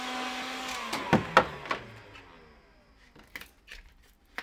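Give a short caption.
Handheld electric heat gun switched on.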